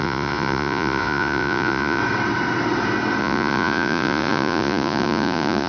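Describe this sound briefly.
Diesel engine of a Liugong motor grader running steadily under load while it spreads gravel, with a high whine over the engine note.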